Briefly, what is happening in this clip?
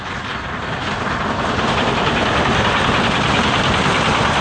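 Preserved New Zealand steam locomotive working hard at speed, its exhaust beats coming fast and even.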